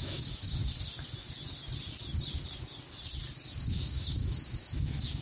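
Field insects such as crickets chirping in a quick, even pulsing trill, with thin steady high buzzing above it. An uneven low rumble runs underneath and swells a few times.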